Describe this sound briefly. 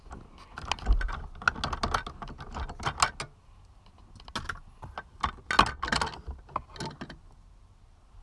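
Ratchet wrench with a T50 Torx bit clicking in several runs of strokes as it backs out the Torx-head seat belt anchor bolt.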